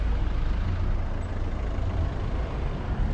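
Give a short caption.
Road traffic on a cobbled town street.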